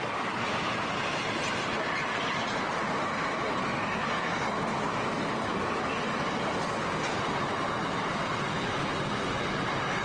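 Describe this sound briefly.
Container wagons of a long intermodal freight train, many running empty, rolling past at speed: a steady rumble and rattle of steel wheels on the rails, with clickety-clack over the rail joints.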